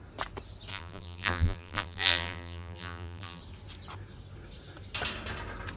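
Footsteps and scattered light knocks on a concrete yard, the loudest a thump about one and a half seconds in, with faint bird chirps in the background.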